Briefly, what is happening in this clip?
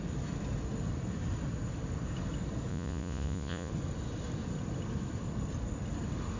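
Freight train's cars rolling across a long stone-arch railroad bridge: a steady, unchanging low rumble of wheels on rail.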